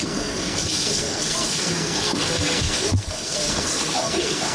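Tap water running into a hand-washing sink as hands are rinsed under it, a steady splashing hiss. A single dull thump a little past three seconds in.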